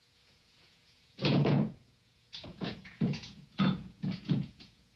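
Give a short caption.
A person hurriedly gathering clothes and objects from a dresser and cupboard.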